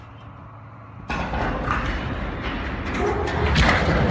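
Steel water tower toppling and crashing to the ground: a sudden loud crash about a second in, then a run of heavy impacts as the tank and legs hit and settle, the loudest near the end.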